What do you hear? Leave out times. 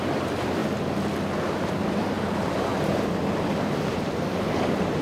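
Multiple outboard motors on fast center-console boats running at speed, a steady low drone, over the rush of water and spray off the hulls. Wind buffets the microphone throughout.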